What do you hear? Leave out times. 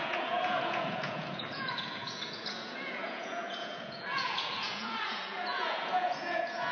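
Basketball dribbled on a hardwood gym floor during a game, the bounces echoing in the hall over the steady voices of players and spectators.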